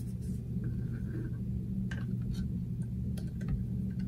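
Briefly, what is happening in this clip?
Scattered small clicks and scrapes of a Phillips screwdriver working a small screw into a 2.5-inch SSD through its plastic laptop drive caddy, the screw being started and made to catch its thread, over a steady low hum.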